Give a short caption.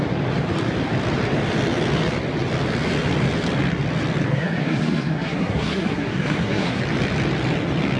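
Several racing ATV engines running hard together, a loud, steady drone filling the arena.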